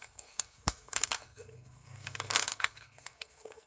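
Plastic and foam packaging rustling and crackling as it is unwrapped, with sharp clicks and bursts of crinkling, loudest about a second in and again past halfway.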